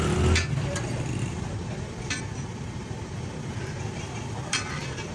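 Street-stall background noise with a steady low rumble, like traffic, and about four sharp clinks of a metal spatula on the flat iron griddle.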